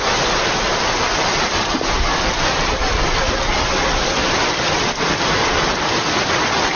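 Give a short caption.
Heavy tropical rain pouring steadily during a thunderstorm, a dense, even hiss.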